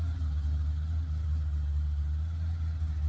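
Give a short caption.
Supercharged engine of a box Chevy with a blower through the hood, idling with a steady deep rumble.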